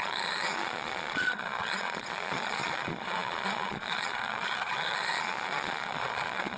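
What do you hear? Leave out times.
Onboard sound of a Team Associated RC8.2 brushless electric 1/8-scale buggy racing on a dirt track: a loud, steady rush of drivetrain, tyre and chassis noise heard from the car itself.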